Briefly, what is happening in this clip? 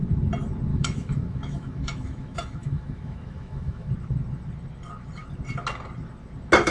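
A utensil scraping and clinking against a skillet and a ceramic bowl as sautéed egg and onion are scraped out of the pan.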